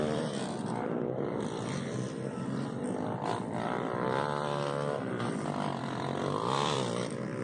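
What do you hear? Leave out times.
Motocross dirt bike engines revving hard as the riders race over the dirt jumps, the pitch rising and falling again and again with throttle and gear changes as several bikes overlap.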